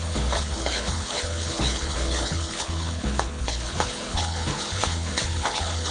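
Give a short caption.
Fried rice sizzling in a wok while a metal ladle stirs and tosses it, scraping and clacking against the pan.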